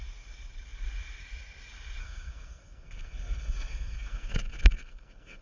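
Wind buffeting a body-mounted action camera's microphone during a downhill ski run, with skis hissing over the snow. Two sharp knocks come close together near the end, the second the loudest.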